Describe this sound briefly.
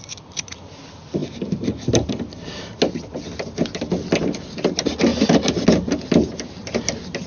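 Irregular clicks, taps and scraping of a nut driver and screws being handled and fitted against a speaker adapter ring in a car door, the screws being started into place before tightening.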